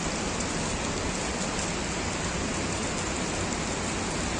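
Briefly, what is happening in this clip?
Steady rain falling, an even hiss of many drops with no letup.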